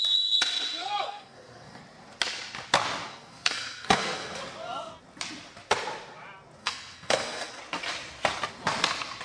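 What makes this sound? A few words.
skateboard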